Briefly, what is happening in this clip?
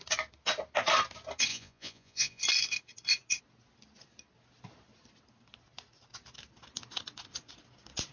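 Scissors cutting thin tin-can metal from a can lid: bursts of short, sharp snips and clicks.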